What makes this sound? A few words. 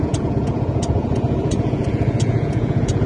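car engine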